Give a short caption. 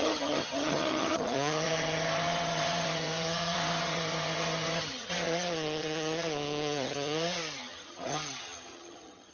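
Chainsaw cutting a notch into a dead tree limb.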